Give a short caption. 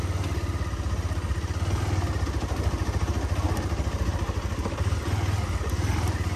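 Benelli 302S motorcycle's 300 cc parallel-twin engine running as the bike is ridden at street speed.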